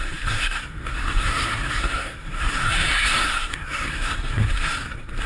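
Skis hissing and scraping over snow, swelling and fading every second or two through the turns, with low wind rumble on the microphone.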